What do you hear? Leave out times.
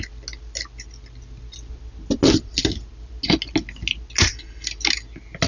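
Metal pry tools clicking, tapping and scraping on a smartphone's plastic frame and flex cable while parts are pried loose. The clicks are faint and scattered.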